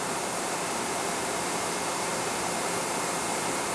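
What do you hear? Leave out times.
Hart 2000 psi electric pressure washer running with the trigger held: a steady, loud hiss of water jetting from the 15-degree nozzle over a steady hum from its induction motor and axial pump. The pump is under full load, holding about 1800 psi.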